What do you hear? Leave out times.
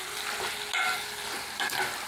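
A serving spoon stirring and scraping diced chayote and vegetables around a metal pot, in irregular strokes, over a steady sizzle of frying.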